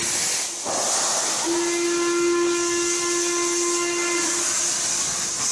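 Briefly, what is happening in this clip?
Western Maryland Scenic Railroad 1309, a 2-6-6-2 articulated steam locomotive, blowing steam from its open cylinder cocks in a loud steady hiss while its steam whistle sounds.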